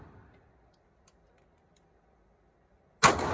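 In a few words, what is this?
gunshot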